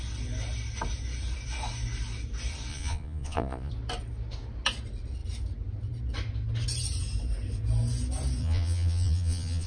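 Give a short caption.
Japanese kitchen knife being stroked back and forth over a wet whetstone, a repeated scraping rub of steel on stone, over a steady low hum.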